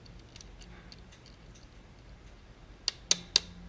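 Small metal clicks of a bicycle seat clamp's plates, bolt and nut being fitted by hand onto the saddle, ending in three sharp clicks close together about three seconds in as the clamp goes into place.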